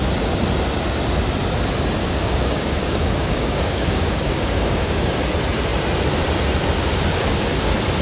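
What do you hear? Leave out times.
Large waterfall in rainy-season flow: a steady, even rush of falling water.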